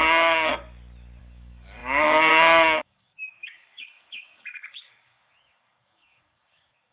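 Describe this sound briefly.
Farm-animal sounds.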